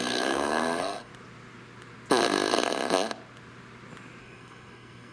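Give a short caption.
T.J. Wisemen remote-controlled Fart Machine No. 2 (Boom Box Blaster) playing recorded fart sounds through its speaker.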